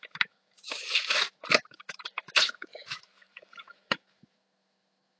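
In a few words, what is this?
foil wrapper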